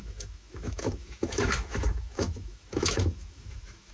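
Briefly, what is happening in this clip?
A paper tissue pressed and rubbed over the top of a cardboard box to stick down a glued decoration: a string of irregular rustles and dull thumps.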